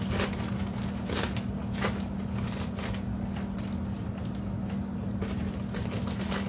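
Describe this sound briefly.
A plastic salad bag crinkling as it is handled and salad is pulled out of it, mixed with crunchy chewing in irregular clicks and rustles. A steady low hum runs underneath.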